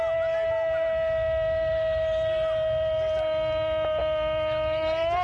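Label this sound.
commentator voice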